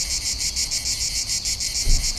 Bosco, Perugia, Italien - relais s. clemente
relais s. clemente